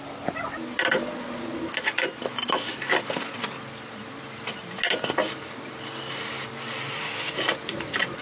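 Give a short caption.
Handling noises on a workbench: a series of sharp clicks and knocks as a foam block and a marker pen are picked up and set down.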